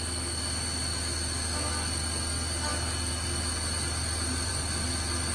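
CNC milling machine cutting a billet aluminium intake-runner block with a 12 mm, 2 mm-radius end mill under flood coolant: a steady cut with a high whine over a low machine hum and coolant spray hiss. The cut sounds good and is running smoothly, without the vibration of the earlier long-reach tool.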